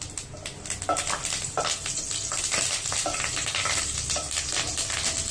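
Mustard and cumin seeds crackling and sizzling in a little hot oil in a stainless-steel kadai, a dense run of sharp pops over a steady hiss: the tempering (tadka) oil is hot enough to make the seeds splutter.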